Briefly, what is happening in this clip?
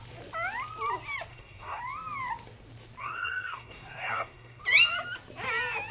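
Newborn Kuvasz puppies squeaking and whimpering almost without pause: many short cries that rise and fall in pitch.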